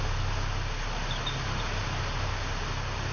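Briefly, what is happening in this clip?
Steady low hum of a cruise ship's engine while under way, with an even hiss over it.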